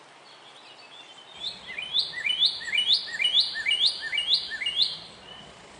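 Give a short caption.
A songbird singing.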